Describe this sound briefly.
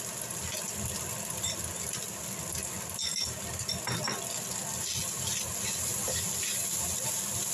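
Fried rice sizzling in a nonstick frying pan as it is stirred and tossed with a plastic spatula.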